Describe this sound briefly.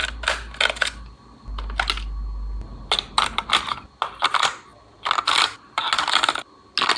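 Small plastic toy kitchen pieces being handled and set down, giving many sharp separate clicks and clacks.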